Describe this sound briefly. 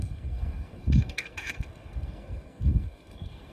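Metal skewers loaded with whole tomatoes clicking and tapping as they are handled and laid on wood ash.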